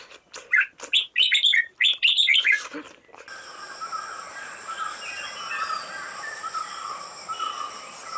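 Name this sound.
bird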